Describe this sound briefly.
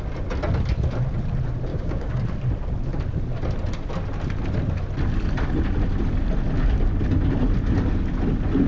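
A pontoon boat's aluminium pontoons breaking through a sheet of thin lake ice: a dense run of crackling, crunching and scraping as ice plates crack and slide along the hull. A steady low rumble runs beneath it.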